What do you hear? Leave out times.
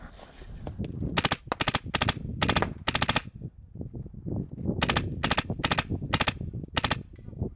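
HPA airsoft rifle, an MTW Wolverine, firing many short rapid bursts of sharp shots. They come in runs.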